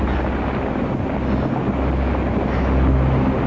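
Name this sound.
avalanche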